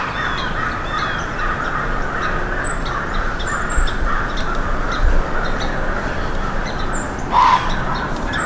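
A flock of American crows cawing together in a steady chorus, with short high chirps of small songbirds scattered through it.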